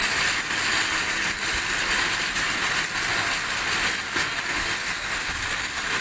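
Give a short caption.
Yarn winding machine running steadily as it winds yarn off a spinning hank onto bobbins: a continuous mechanical whir with fine rapid ticking, strongest in the higher pitches.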